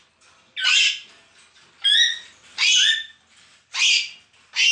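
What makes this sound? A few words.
parrot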